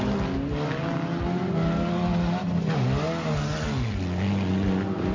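Several stock car engines revving over one another, their pitches rising and falling as the cars race on a dirt track, over a steady hiss of tyres on loose dirt.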